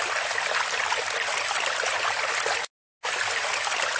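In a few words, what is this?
background noise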